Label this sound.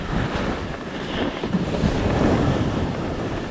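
wind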